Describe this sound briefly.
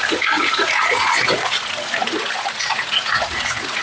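Water splashing steadily.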